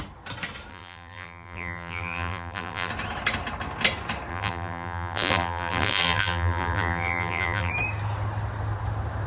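Scattered metallic clicks and knocks from hand tools working at a car wheel, the loudest two knocks about five and a half seconds in. A bird chirps briefly twice, and a low steady hum builds in the second half.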